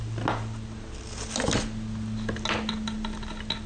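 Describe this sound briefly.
Small clicks and a brief crinkle as plumber's tape is worked onto the threads of a metal hydraulic hose fitting and torn off, heard over a steady low hum.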